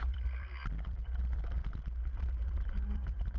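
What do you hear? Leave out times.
Wind buffeting a helmet or chest camera's microphone on a fast downhill mountain-bike run: a loud, steady low rumble.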